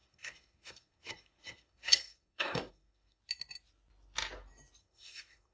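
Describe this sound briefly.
Hand tools and metal parts during the disassembly of a Roulomat Senior 60 coin-counting machine.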